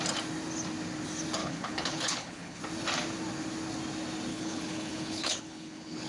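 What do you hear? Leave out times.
JCB 3DX backhoe loader's diesel engine running steadily under hydraulic load while the rear bucket digs a trench, with occasional sharp knocks and scrapes of the bucket in the soil.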